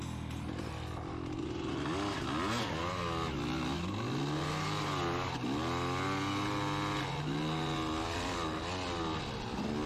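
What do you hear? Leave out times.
Off-road vehicle engine running hard while dune riding.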